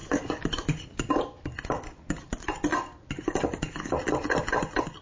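A utensil stirring balsamic vinegar into mayonnaise in a bowl, clicking and scraping against the bowl in quick, irregular strokes that cut off near the end.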